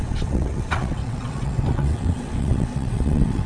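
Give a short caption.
Freightliner M2 rear-load garbage truck's diesel engine idling, with sharp clunks of a plastic garbage cart knocking against the steel tipper as it is hooked on.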